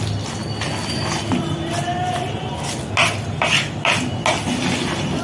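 Spoon stirring thick grated-corn and gram-flour batter in a plastic bowl, with a soft wet mixing sound and four or five sharp clicks of the spoon knocking the bowl between about two and a half and four and a half seconds in.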